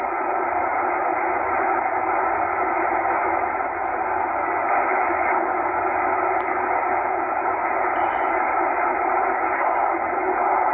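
Static from a Tecsun H-501X shortwave receiver in upper-sideband mode as it is tuned across empty frequencies: a steady, narrow-band hiss with no station coming through.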